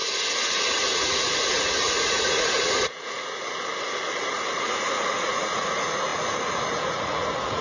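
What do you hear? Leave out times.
Steady rush of air drawn through a 38 mm PWK Airstriker carburettor and MRE VF2 reed cage on a flow bench.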